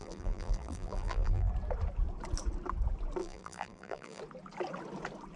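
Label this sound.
fishing hook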